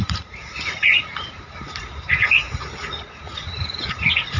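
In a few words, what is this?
bird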